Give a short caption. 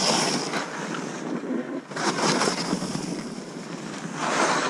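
Skis hissing and whooshing through deep snow in repeated swells as the skier turns down the slope, over wind rushing across the microphone.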